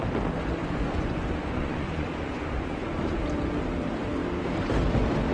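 Steady rain falling, with low thunder rumbling; the rumble swells near the start and again about four and a half seconds in.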